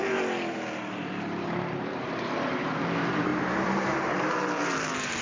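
Race car engines running hard on the circuit, the engine note falling, rising and falling again. The sound drops away abruptly about five seconds in.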